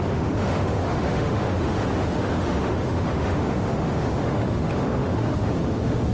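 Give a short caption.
Heavy wind buffeting the phone's microphone as the bicycle rides along at speed, a steady low rushing roar.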